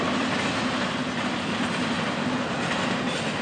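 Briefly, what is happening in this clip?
Intermodal freight train cars rolling past, steel wheels running on the rails in a loud, steady din with the rattle of double-stack well cars and trailer-carrying flatcars.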